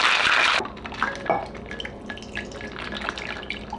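Ice rattling hard in a stainless-steel cocktail shaker, stopping suddenly under a second in. Then scattered light clinks and ticks as the shaker is opened and the drink is poured into a glass.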